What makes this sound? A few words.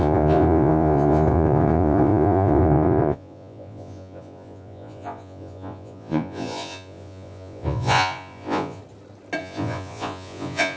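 stirring spoon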